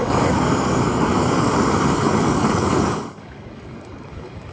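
A loud, steady rushing noise that cuts off suddenly about three seconds in, leaving a much quieter outdoor background with a few faint clicks.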